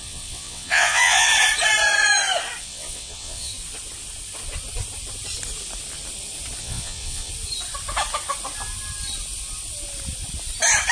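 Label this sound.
rooster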